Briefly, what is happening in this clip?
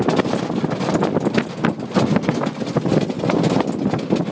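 Open tour jeep driving over rough dirt ground: dense rattling and knocking as the vehicle jolts over the bumps, over a steady rumble.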